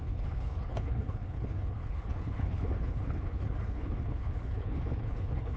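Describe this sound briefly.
Heavy, steady wind buffeting on the microphone of a camera carried by a bicycle racer riding at speed: a constant low rumble with no let-up.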